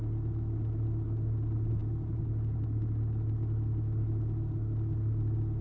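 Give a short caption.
Honda ST1300 Pan European's V4 engine running at a steady cruise, mixed with wind and road noise as heard from the rider's position.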